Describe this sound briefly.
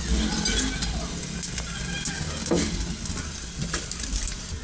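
Tempering (tadka) of garlic, cumin seeds, dried red chilies and chili powder sizzling and crackling in hot mustard oil in a small steel ladle. A few sharp metal clicks of a spoon against the steel.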